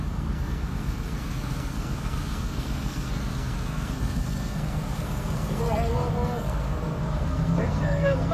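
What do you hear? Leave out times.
An engine running steadily.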